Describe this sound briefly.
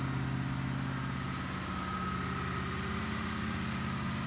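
1989 Dodge Power Ram's 360 V8 idling steadily through straight-piped side exhausts that exit in front of the rear tire.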